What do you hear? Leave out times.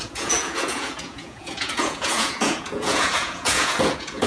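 Plastic bowl and spoon clattering as a toddler eats: scattered sharp knocks and clicks of the spoon and bowl against the high-chair tray and each other.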